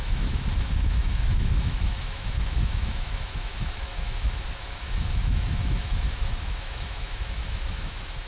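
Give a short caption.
Wind buffeting the microphone.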